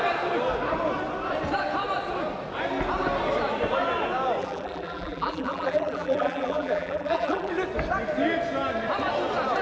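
Crowd of fight spectators shouting and talking, with many voices overlapping and no single voice standing out.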